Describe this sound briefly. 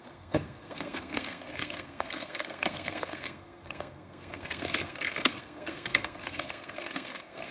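Wire whisk clinking and scraping against a glass bowl as it stirs a runny egg, oil and sugar batter with raisins.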